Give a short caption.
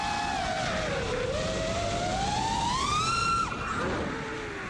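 FPV racing quadcopter's brushless motors and propellers whining, the pitch sweeping up and down constantly as the throttle changes through fast turns and flips. A rush of wind on the onboard GoPro's microphone runs underneath.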